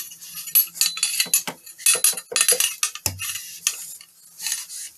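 A cleaning rod being pulled through a 12-gauge shotgun barrel, the rod clinking and scraping against the steel bore in a rapid, irregular run of clicks that dies away near the end.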